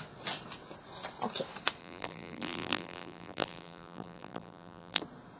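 Scattered light clicks and knocks, irregular and a few per second, from someone moving about a small room and handling things.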